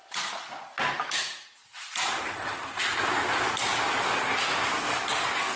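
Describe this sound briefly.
Metal bar clamps on a glued-up wood panel being handled and tightened. There are a few sharp clicks.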